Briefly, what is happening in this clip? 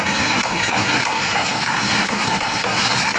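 Engine-driven winch at a well being dug, running steadily while it hoists a load on its cable.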